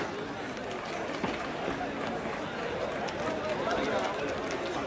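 Indistinct shouts and chatter of players and spectators at an open-air rugby sevens match, over a steady background din, with one short loud sound at the very start.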